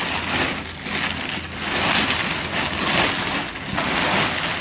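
Parcel packaging rustling as it is handled and opened, with two louder bursts about two and three seconds in.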